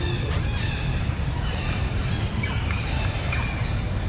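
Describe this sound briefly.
Steady high-pitched drone of forest insects, over a continuous low rumble and faint scattered ticks.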